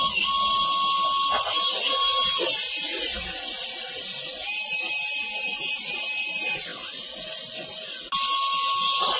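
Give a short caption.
Cordless drill spinning a felt buffing wheel against a black telephone housing.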